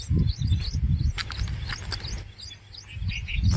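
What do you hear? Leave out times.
Small birds chirping in quick, short calls, over gusts of wind rumbling on the microphone, with a couple of sharp clicks.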